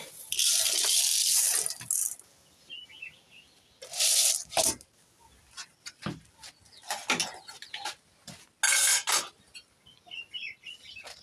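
Dry grain poured into an aluminium basin: one longer pour lasting a second or two, then two shorter pours, with light knocks and clicks of the metal basin in between.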